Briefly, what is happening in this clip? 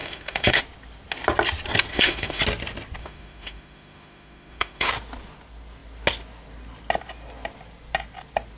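Hands working over an appliance's wiring: scattered light clicks and taps of wires and plastic parts.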